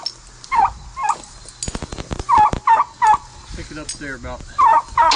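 Fowl calling in series of short, harsh repeated notes, two to five at a time. A quick run of sharp clicks sounds about one and a half seconds in.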